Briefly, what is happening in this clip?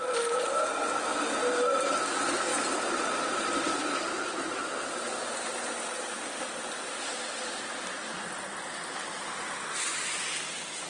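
TTC CLRV streetcar rounding the tight curve of a turning loop on wet track, its wheels squealing in a steady high-pitched whine over the rumble of the car.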